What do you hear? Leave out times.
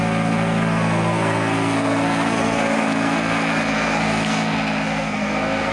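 Volvo 740's engine running as the car drives off and comes back, newly revived after standing six years.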